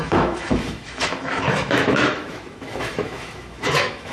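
A gift bag and cardboard box rustling and bumping as they are pulled over and handled, in a series of irregular scrapes and knocks.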